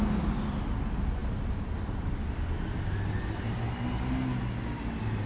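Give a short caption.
City street traffic: cars and buses running and passing, a steady low rumble over a noisy hiss.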